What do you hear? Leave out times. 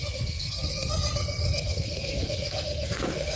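Wind rumbling on the microphone.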